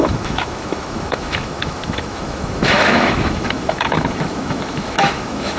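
Plastic sap buckets being handled and feet shifting in dry leaf litter: scattered clicks and rustles, a longer rustle about three seconds in, and one sharp click near the end.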